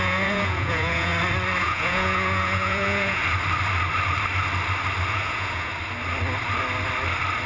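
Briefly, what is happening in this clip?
Kawasaki motocross bike engine, heard from the rider's helmet, revving up and shifting through several gears in quick steps, its pitch climbing and dropping back at each shift.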